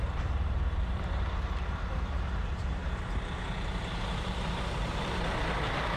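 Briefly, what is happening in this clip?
A car's engine and tyre noise heard from inside the cabin while driving slowly.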